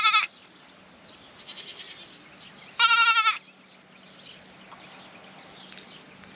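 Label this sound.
goat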